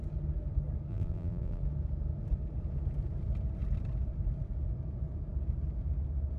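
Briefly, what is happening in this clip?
Pickup truck engine idling, a steady low rumble heard inside the cab.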